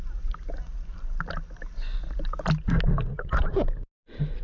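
Small waves slapping and sloshing against a waterproof action camera held at the water's surface, with irregular splashy clicks over a steady low rumble. The sound cuts out for a moment just after three and a half seconds in.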